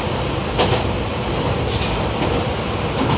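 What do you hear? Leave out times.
Running sound inside the cabin of a YR-880 series light diesel railcar: a steady hum of the engine and running gear with recurring clicks of the wheels over rail joints, coming at uneven spacing.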